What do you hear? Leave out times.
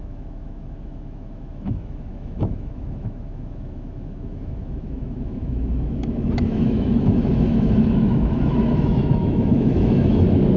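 Norfolk Southern freight train with GE ES40DC and ET44AC diesel locomotives arriving and passing close by.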